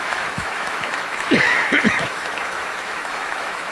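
Audience applauding steadily, a dense patter of claps, with a single voice calling out briefly above it about one and a half seconds in.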